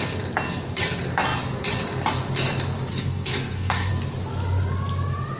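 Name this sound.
spatula stirring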